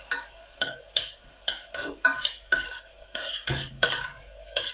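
A spoon stirring sautéed onions in a stainless steel pot, scraping against the pot's bottom and sides in a quick, irregular series of strokes, about two a second.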